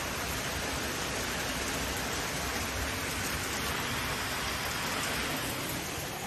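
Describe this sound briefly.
Heavy thunderstorm downpour, a steady hiss of rain.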